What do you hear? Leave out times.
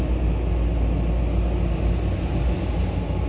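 Running noise inside a Tobu 9050 series electric train car travelling through an underground tunnel: a steady rumble of wheels and running gear.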